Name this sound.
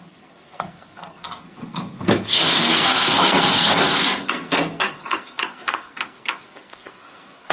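cordless drill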